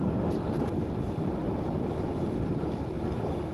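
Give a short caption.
Wind rushing over the microphone of a camera mounted on a moving bicycle, a steady low rumble mixed with road noise.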